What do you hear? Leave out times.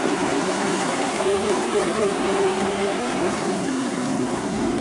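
A pack of dirt-track pro trucks running at race speed, several engines at once. Their overlapping engine notes waver slightly over a steady loud din.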